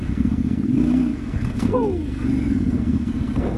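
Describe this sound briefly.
Yamaha Ténéré 700 World Raid's parallel-twin engine running steadily while riding.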